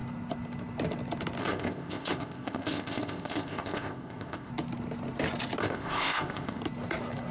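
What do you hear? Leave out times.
Snap fasteners clicking shut and the stiff panels of a folding photo lightbox being handled and flexed: irregular sharp clicks and light knocks, over a steady low hum.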